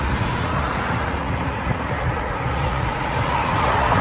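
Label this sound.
road traffic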